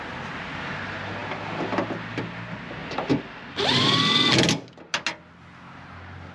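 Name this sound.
power drill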